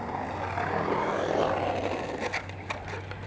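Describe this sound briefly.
Skateboard wheels rolling on concrete.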